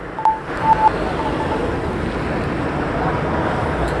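A live outdoor microphone feed cutting back in after a dropout, the sign of a brief transmission fault. About half a second in there is a sharp click with a short beep, then a second short beep, followed by steady background noise.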